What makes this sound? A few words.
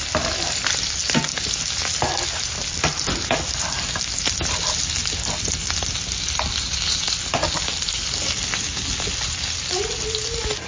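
frying meat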